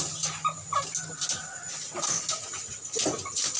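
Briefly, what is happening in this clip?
Indonesian native village chickens (ayam kampung) clucking at irregular intervals, with scattered sharp clicks and knocks.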